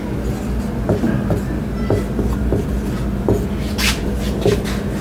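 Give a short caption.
Marker pen writing on a whiteboard: light, irregular squeaks and taps of the tip on the board, over a steady low hum.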